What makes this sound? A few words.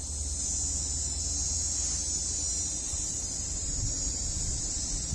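insects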